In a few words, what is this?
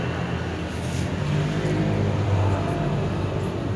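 engine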